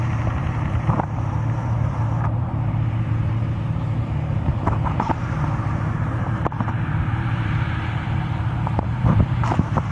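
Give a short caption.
Combine harvester running at work in a wheat field: a steady engine drone with the hiss of the threshing machinery and scattered short clicks.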